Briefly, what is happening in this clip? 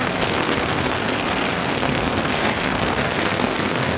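Onboard-camera sound of an Easy Glider Pro RC motor glider in flight: a steady, loud rush of airflow noise on the microphone with a constant low hum underneath, unchanging throughout.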